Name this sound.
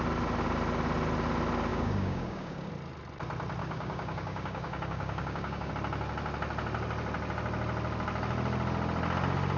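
toy tractor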